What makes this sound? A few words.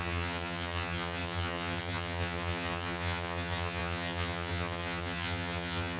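stream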